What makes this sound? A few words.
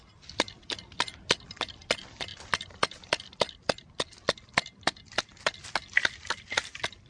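shovel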